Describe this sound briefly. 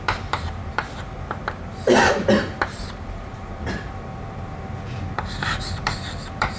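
Chalk writing on a blackboard: a long run of sharp taps and short scratches as symbols are written.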